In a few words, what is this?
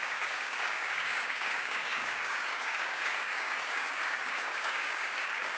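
audience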